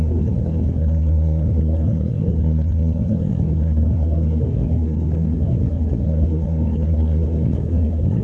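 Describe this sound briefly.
BMW E39 M5's 4.9-litre V8 idling steadily through a custom exhaust with quad tailpipes, a deep, even burble.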